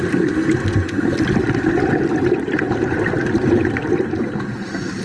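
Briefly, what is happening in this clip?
Muffled underwater bubbling and gurgling from a scuba diver's regulator and exhaled air bubbles.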